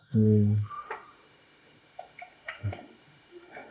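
A few scattered keystrokes and clicks on a computer keyboard, spaced irregularly. A short low hum from a man's voice comes about half a second in.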